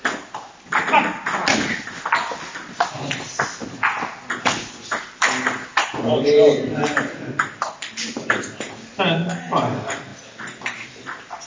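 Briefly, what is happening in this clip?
Table tennis ball being hit back and forth in rallies: a quick series of sharp clicks as the ball strikes the bats and bounces on the table.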